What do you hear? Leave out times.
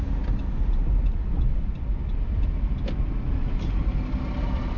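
Car driving on a city street, heard from inside the cabin: a steady low engine and road rumble.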